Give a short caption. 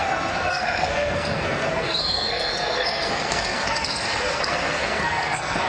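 Basketball game sounds in a large sports hall: a ball bouncing on the hardwood court amid indistinct shouts and chatter from players and spectators.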